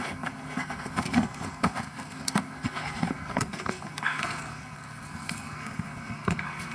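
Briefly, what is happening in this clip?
Camera handling noise picked up close by the camcorder's own microphone: a run of irregular sharp clicks, taps and scrapes from fingers working the screw-on wide-angle conversion lens at the front of the camera.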